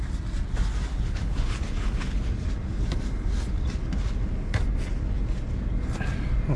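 Chevrolet Astro van's engine idling while the van warms up to thaw its iced-over windows, a steady low rumble, with a few brief clicks and a short squeak near the end.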